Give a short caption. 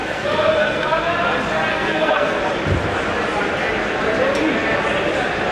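Indistinct overlapping voices calling out, echoing in a large sports hall.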